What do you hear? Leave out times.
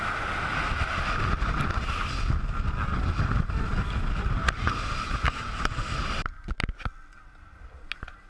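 Motorboat running fast over open sea: engine noise mixed with wind and rushing water, loud and steady.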